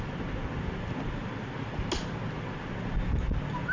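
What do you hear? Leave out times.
Steady low background hum with a few sharp computer-mouse clicks.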